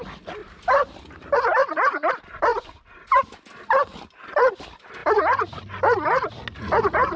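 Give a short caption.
Penned dogs barking excitedly in rapid, overlapping barks with barely a pause, begging for raw meat at feeding time.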